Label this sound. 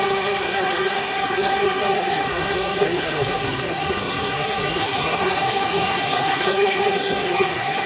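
freight train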